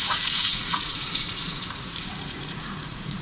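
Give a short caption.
Hot tempering oil sizzling in wet onion chutney as a spoon stirs it in a glass bowl. The sizzle dies away.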